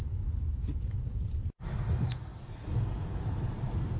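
Steady low road rumble inside a moving car's cabin. It drops out for an instant a little before halfway through, then carries on.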